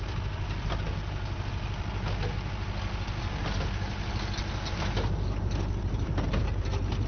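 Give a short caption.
Renault 651-2 tractor's diesel engine running steadily under load, pulling a New Holland 68 small square baler.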